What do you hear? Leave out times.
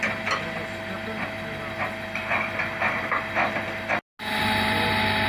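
A quick run of sharp metal clicks and knocks at the trailer hitch.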